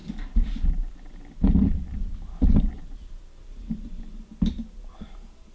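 Handling noise from hands working a bird skin at a workbench: three dull low thumps with rubbing between them, about a second apart, then a sharp click near the end.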